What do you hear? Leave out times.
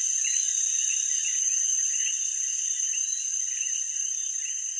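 Insects, crickets, chirping in a field.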